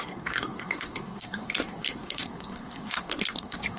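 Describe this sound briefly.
Close-miked ASMR sounds of cosmetics being handled: a string of sharp taps and clicks on plastic and glass containers, with a few longer scraping and crinkling passages as product is worked on a silicone mat.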